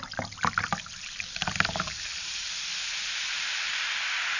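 Cola poured over ice into a glass, splashing with crackling pops, then about two seconds in settling into a steady fizzing hiss of carbonation.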